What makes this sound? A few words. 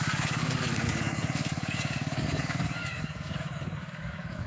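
motorcycle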